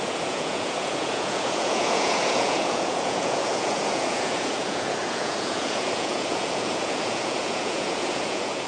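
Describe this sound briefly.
Fast-flowing river water rushing over rocky shallows.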